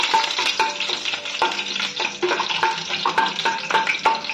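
Whole spices (dried red chilli, bay leaf, cinnamon, cloves, cardamom) sizzling in hot oil in a kadai, stirred with a metal spatula that clicks and scrapes against the pan again and again. This is the tempering stage, the spices being lightly fried before garlic paste goes in.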